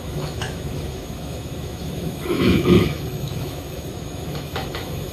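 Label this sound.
dog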